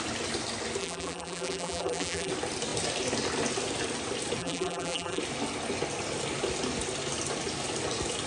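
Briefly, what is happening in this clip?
Bath tap running steadily, a stream of water pouring into a shallow, filling bathtub.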